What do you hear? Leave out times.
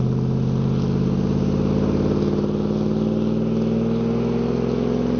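2000 Chevrolet Silverado's 4.8 L V8 accelerating hard through a muffler with its fiberglass packing removed. The engine note climbs steadily.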